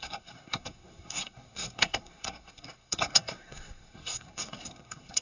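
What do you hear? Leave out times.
Hand ratchet clicking in short, irregular runs while loosening the bolts that hold the rear bench seat's bracket to the floor.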